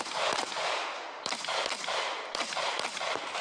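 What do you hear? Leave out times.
Heckler & Koch P30L 9 mm pistol firing rapid pairs of shots during an IPSC stage, about thirty in all, each with a short echo off the range berms. There is a brief break a little before the last few pairs.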